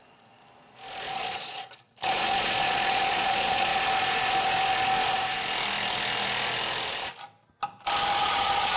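Cordless impact wrench hammering on suspension bolts, tightening the upper control arm mounting onto the frame. It starts briefly about half a second in, then runs in two long bursts of about five seconds and two seconds with a short break between.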